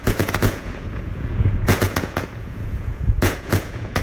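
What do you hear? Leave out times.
A China Red 'Bulldozer' 115-shot, 25 mm consumer firework battery firing.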